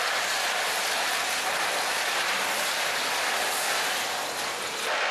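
A steady rushing hiss with no pitch. It swells briefly near the end, then cuts off suddenly.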